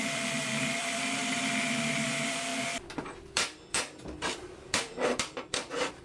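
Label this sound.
power saw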